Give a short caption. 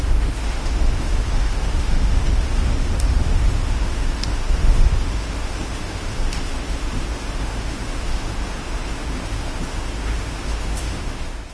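Rain hitting a moving car's windshield and roof, heard from inside the cabin over a steady low road rumble.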